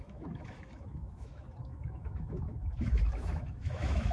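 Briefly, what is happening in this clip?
Wind buffeting the microphone on an open boat deck, with water lapping against the hull.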